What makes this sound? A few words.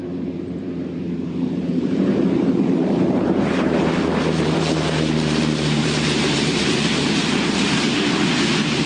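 drone engine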